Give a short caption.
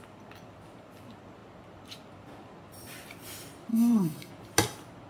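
A person eating fried prawn with rice by hand.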